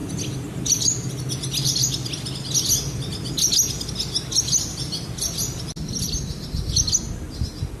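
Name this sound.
bird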